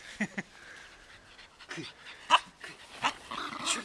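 Dogs at play giving about half a dozen short, separate yips and barks, spread through a few seconds.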